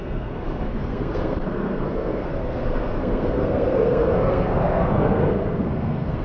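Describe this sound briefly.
Continuous noise from F-5N Tiger II fighter jets, whose twin turbojets rise and fall as the jets fly overhead.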